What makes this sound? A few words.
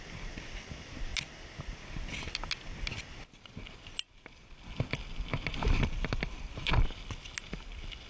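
bicycle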